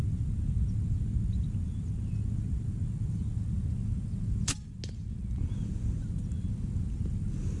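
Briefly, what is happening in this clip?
Steady low rumble of wind buffeting the camera microphone.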